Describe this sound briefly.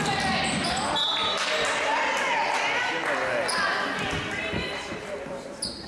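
Basketball game sounds in a school gym: a ball dribbled on the hardwood floor, short sneaker squeaks, and spectators' and players' voices echoing in the hall throughout.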